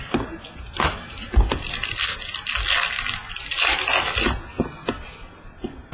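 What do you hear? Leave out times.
Handling trading cards on a wooden table: a few sharp clicks and knocks as a hard plastic card holder is put down.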